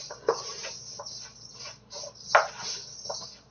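A dry cake mix of grated coconut, flour and sugar being stirred and scraped around a stainless steel mixing bowl, in irregular scratchy strokes with a few sharper knocks, the loudest about two and a half seconds in.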